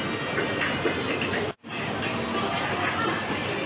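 A steady rattling, rolling noise in a supermarket aisle, cut to dead silence for a split second a little under halfway through.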